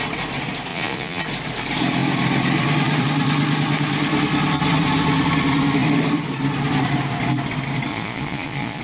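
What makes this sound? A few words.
car engine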